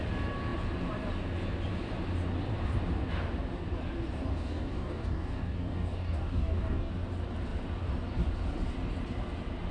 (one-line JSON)
{"title": "R. Vergueiro - Jardim Vila Mariana, São Paulo - SP, 04101-300, Brasil - São Paulos Subway", "date": "2018-10-03 13:47:00", "description": "Inside the São Paulo subway train, between the Trianon-masp and Cháraca klabin stations. Recorded with TASCAM DR-40 with internal microphones", "latitude": "-23.59", "longitude": "-46.63", "altitude": "787", "timezone": "America/Sao_Paulo"}